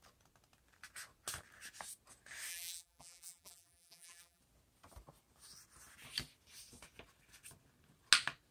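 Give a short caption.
A sheet of paper being folded and creased by hand on a table: scattered rustling and rubbing, with a few sharp snaps of the paper.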